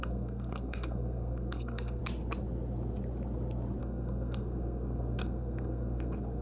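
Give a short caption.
Baby squirrel suckling formula from a feeding syringe.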